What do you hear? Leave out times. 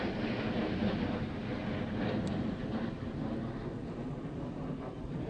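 Baitcasting reel cranked through a steady retrieve, over a continuous low rumble.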